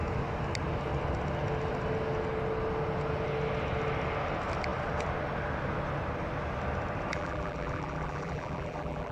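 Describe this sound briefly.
Jet airliner engines running at low power on the taxiway: a steady rumble that eases slowly, with a faint steady whine in it.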